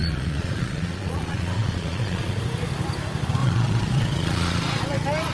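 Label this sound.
motorbike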